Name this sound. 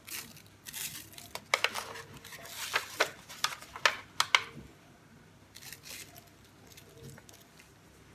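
foil tray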